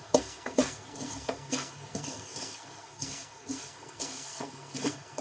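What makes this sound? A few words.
spatula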